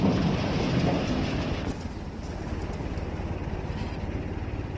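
Ears of corn pouring from a corn picker's tipped hopper into a steel trailer, a dense clatter that eases off about two seconds in as the load runs out. A tractor engine runs steadily underneath.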